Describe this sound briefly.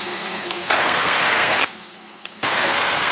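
Plasma cutter torch.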